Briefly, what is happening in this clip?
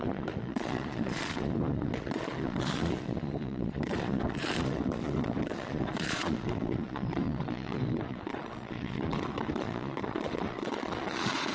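Many fireworks rockets and firecrackers going off at once.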